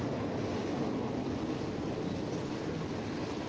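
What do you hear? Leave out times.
A diesel-hauled passenger train running in along the platform.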